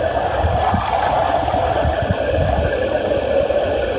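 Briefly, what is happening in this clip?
Steady rush of running water, with a low rumble underneath.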